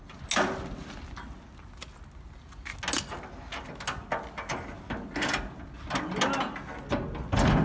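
Metal clicking and clanking as a steel shipping container's door locking handle and its seal are worked by hand and with a tool: an irregular run of sharp clicks and knocks, the loudest about half a second in and around seven and a half seconds in.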